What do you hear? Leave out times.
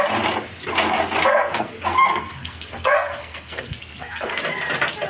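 Rain falling steadily on a concrete alley.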